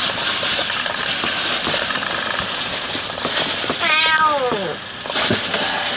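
Domestic cat meowing: one drawn-out meow falling in pitch about four seconds in, and a second beginning at the very end, with faint clicks and rustling in between.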